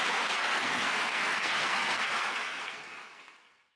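Audience applauding, a dense even clapping that fades away over the last second and a half.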